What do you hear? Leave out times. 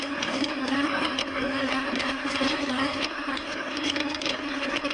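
A large swarm of honeybees buzzing in a loud, steady drone, agitated by their hives being opened and the honey supers removed. Frequent sharp clicks and knocks sound over the buzzing.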